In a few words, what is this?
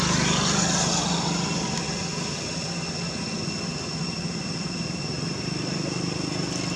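engine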